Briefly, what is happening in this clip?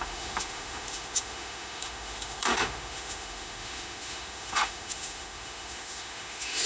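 Sharp clicks and knocks of small plastic Shimano Altus trigger-shifter parts and a screwdriver being handled and set down on a metal workbench during reassembly. There are a few separate knocks.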